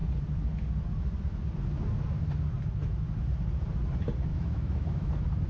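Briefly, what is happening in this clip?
Steady low rumble of a vehicle engine running.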